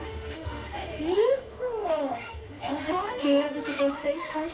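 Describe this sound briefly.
Young children's voices calling out and chattering as they play, their pitch sweeping up and down.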